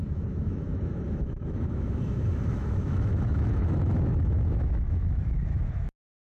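F-35B jet engine at full power on a short take-off run. The steady jet noise builds over the first few seconds, with a faint rising whine above it, and it cuts off suddenly near the end.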